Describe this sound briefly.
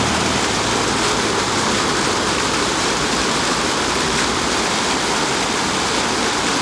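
Fountain water splashing and falling into a basin.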